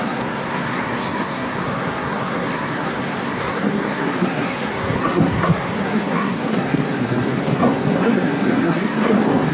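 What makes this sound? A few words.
rain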